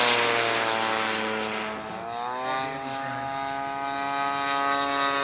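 Large radio-controlled model warplanes flying by: the steady drone of a propeller engine, its pitch sliding down and then climbing again about two seconds in. Over the first couple of seconds a high rushing sound fades away, fitting the model Panther's jet passing.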